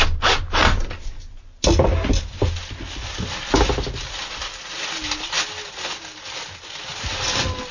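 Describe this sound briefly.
Cordless drill-driver running in three bursts, its motor pitch rising and falling, driving screws into a plywood box, with wooden knocks and handling sounds in between.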